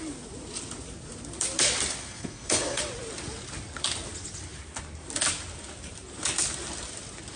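Twigs and small branches snapping and crackling underfoot or against the rope: about ten irregular sharp cracks, several in quick pairs.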